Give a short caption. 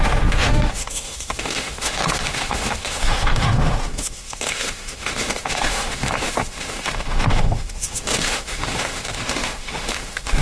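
Paw-shaped blocks of gym chalk being crushed by hand in a plastic tub: dense crunching and crumbling as the blocks break into chunks and powder.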